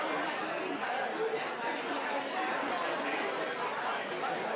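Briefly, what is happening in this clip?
Many people chatting at once in a large room, the voices blending into an indistinct hubbub.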